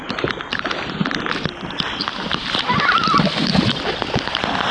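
Heavy rain falling steadily, with many sharp drop hits close to the microphone and running footsteps splashing through shallow floodwater. A faint voice about three seconds in.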